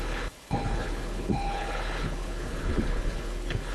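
Honda Civic windshield washers spraying fluid onto the glass and the wipers sweeping across it, with a hiss of spray, a steady whine and a few knocks from the wiper arms. The washers now spray properly after the nozzles were replaced.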